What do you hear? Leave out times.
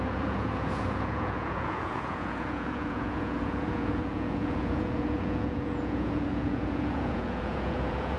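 A long-reach demolition excavator runs with a steady engine hum over passing road traffic.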